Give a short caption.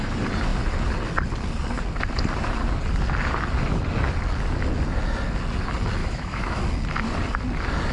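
Mountain bike rolling fast down a dirt trail: wind rumbling on the microphone, tyres crunching over the packed dirt and the bike rattling over bumps.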